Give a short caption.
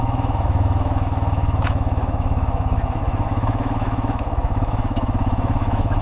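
Adventure motorcycle engine running steadily while riding over sand and loose rocks, with a few sharp knocks of rock striking the bike; one of them is the rider's heavy adventure boot hitting a rock.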